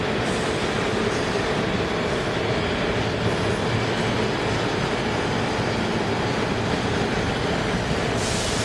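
New York City subway train running along an underground station platform: a steady rumble of steel wheels on rail, slowing as it pulls in, with a short hiss near the end.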